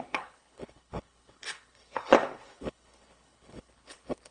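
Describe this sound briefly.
A small metal layout square being set down, shifted and slid along a wooden blank, with pencil strokes drawing lines.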